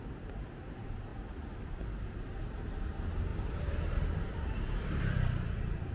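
City street traffic: a car passes close by, its engine rumble and tyre hiss on the wet road rising to a peak about four and a half seconds in and then fading, over steady low traffic rumble.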